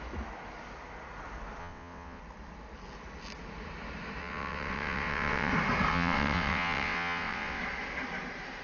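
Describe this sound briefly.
Electric train noise at trackside.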